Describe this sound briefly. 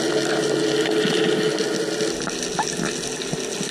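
Underwater ambience picked up by an action camera submerged in the sea: a steady, muffled water noise with a faint hum and many scattered small clicks and crackles.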